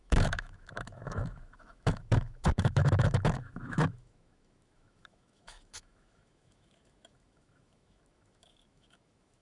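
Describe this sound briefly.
Wooden band speargun fired underwater.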